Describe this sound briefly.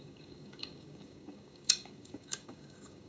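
Soft close-up chewing of sausage and pancake with the mouth closed, with a few sharp clicks of a metal fork on the plate.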